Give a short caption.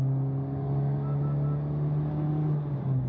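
Honda Civic Type R FL5's turbocharged four-cylinder engine accelerating hard in +R mode, heard from inside the cabin.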